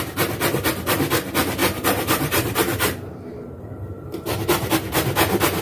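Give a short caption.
Peeled bottle gourd being grated on a small handheld steel grater.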